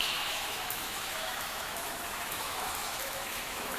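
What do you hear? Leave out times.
Water drops falling into pooled water in a cave: a dense, steady patter of drips over a hiss of water, with a few louder single plinks.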